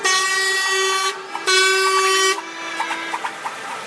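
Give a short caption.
Truck horns sounding in a string of long blasts, several horns at different pitches overlapping.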